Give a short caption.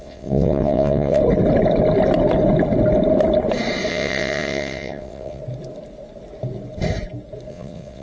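A scuba diver breathing through a regulator underwater.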